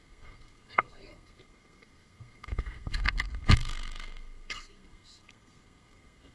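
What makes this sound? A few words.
water splashing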